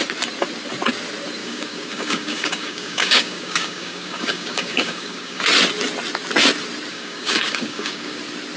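Owl shifting on the wood-shaving floor of a nest box: faint, scattered scratches and rustles, with a sharp click about half a second in and longer rustles later.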